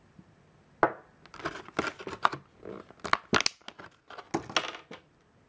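Thin clear plastic blister tray crackling and clicking as an AA battery is worked out of it. It is a run of sharp crackles starting about half a second in, with a short break near the end.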